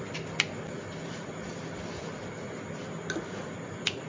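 Two short sharp clicks, one about half a second in and one near the end, over a steady background hum: the magnetic head of a charging cable snapping onto the magnetic pin in a phone's charging port.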